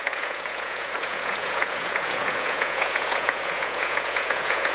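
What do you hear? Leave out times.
Large audience applauding.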